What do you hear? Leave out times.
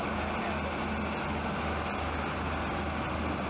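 Fishing boat's engine running steadily under way: a low, even drone under a constant rush of water past the hull.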